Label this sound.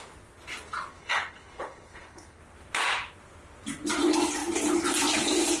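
bottle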